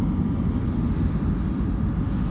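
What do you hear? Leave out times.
Steady low rumble of a passing cruise ship's engines, with a faint steady hum on top, mixed with wind on the microphone. Small waves wash against the rocks along the bank.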